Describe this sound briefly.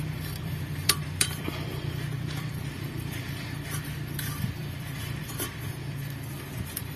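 Sparse light metallic clicks and clinks of parts being handled, over a faint steady low hum.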